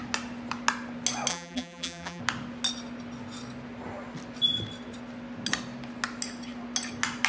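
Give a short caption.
Metal spoon clinking and scraping against a small stainless steel bowl while stirring ground puppy food, in quick runs of sharp clicks.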